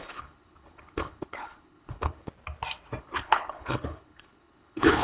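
Hands handling a populated amplifier circuit board: irregular small clicks, taps and crackles as the board is gripped and turned, with a longer, louder rustle a little after four and a half seconds in.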